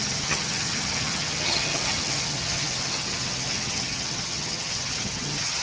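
Steady rush of wind and water past a sailing trimaran moving at about 10.6 knots, with a constant low hum underneath.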